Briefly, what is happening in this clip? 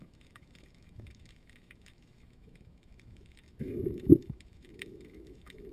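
Underwater sound through a diving camera.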